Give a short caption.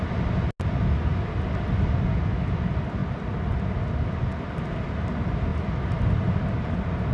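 Strong wind buffeting an outdoor camera microphone: a loud, steady low rumble that swells and eases.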